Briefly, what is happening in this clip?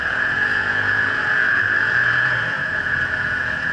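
Off-road dirt bike engine heard from on board, its pitch rising and falling continually as the throttle is worked on a winding trail, over a steady high hum.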